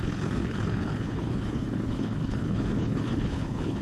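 Harley-Davidson Dyna Fat Bob's V-twin running steadily at highway cruising speed through Vance & Hines Short Shots exhaust, a constant low rumble with road and wind noise.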